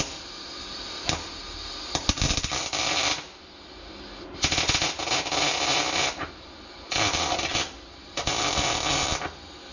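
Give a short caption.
MIG welder arc crackling in bursts as rust holes in a thin steel floor pan are filled.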